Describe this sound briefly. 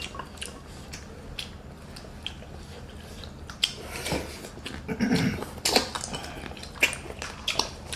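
Chopsticks and tableware clinking against porcelain bowls and plates: scattered light clicks and taps.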